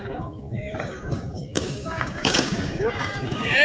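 Sharp smacks of a baseball into leather gloves, a faint one and then a louder one about halfway through, followed near the end by a loud, drawn-out shout that rises and falls in pitch.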